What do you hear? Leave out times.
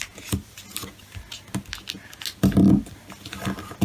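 Square origami paper being folded and creased by hand: scattered crackles and small taps of the paper and fingertips against the table.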